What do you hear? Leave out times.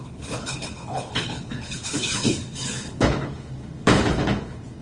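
Kitchen cupboard doors opening and shutting with about four knocks, and dishes clinking in between, as a small bowl is taken out.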